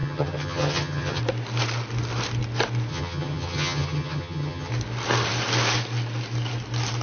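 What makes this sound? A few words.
plastic packaging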